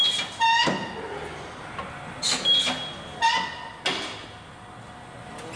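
Tire-shop work noises around a wheel balancer: about six sharp metallic clanks and knocks, some ringing briefly, with a quick rising squeak near the end.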